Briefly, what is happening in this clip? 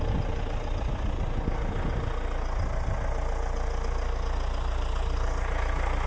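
John Deere 6200's 3.9-litre four-cylinder diesel engine idling steadily.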